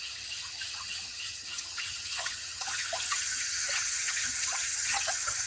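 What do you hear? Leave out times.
Hands splashing and sloshing in shallow, muddy stream water.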